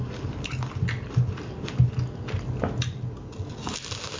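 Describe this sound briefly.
Close-miked biting and chewing of a candy apple, the hard candy shell cracking and crunching between the teeth.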